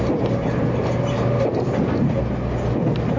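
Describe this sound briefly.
Running noise inside the cabin of a JR Kyushu 783-series electric train at speed: a steady low hum and rumble with scattered faint clicks.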